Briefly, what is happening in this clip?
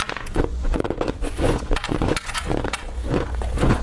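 Crushed ice being bitten and chewed, close to the mouth on a clip-on microphone: a dense, irregular run of crisp crunches and cracks.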